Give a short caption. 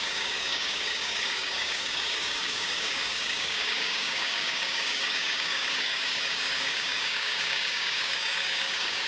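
Homemade band sawmill running, its blade sawing lengthwise through a jackfruit log with a steady, even hiss and whine.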